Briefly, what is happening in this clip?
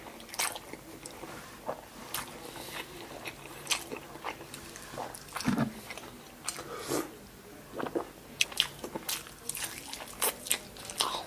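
Close-miked chewing and biting of someone eating chicken adobo and rice by hand.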